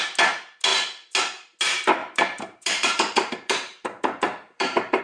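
A mallet tapping an aluminum Muncie 4-speed midplate down into the transmission case bore in a long run of sharp taps, about two a second at first and quickening to three or four a second. The plate is a snug, tight fit in the bore.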